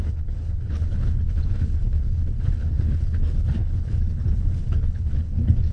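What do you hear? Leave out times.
Steady low rumble of road and engine noise inside a moving coach bus, with a few faint clicks or rattles over it.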